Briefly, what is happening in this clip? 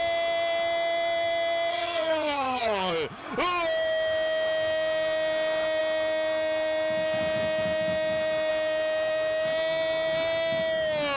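Radio football commentator's drawn-out goal cry: two long held "gooool" shouts on one steady pitch.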